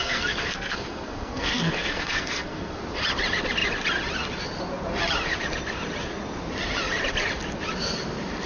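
Baitcasting reel being cranked in short spurts, about five bursts of reeling roughly a second each with brief pauses between them, as the lure is retrieved.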